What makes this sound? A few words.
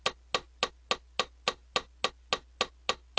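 metronome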